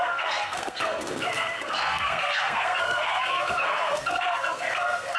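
A pack of beagles baying on a swamp rabbit chase, many voices overlapping into a continuous cry.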